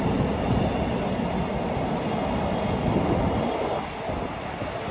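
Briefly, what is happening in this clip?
Freight train hauled by an EF510 electric locomotive running through at speed.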